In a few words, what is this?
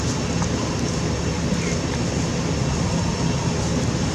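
ambient noise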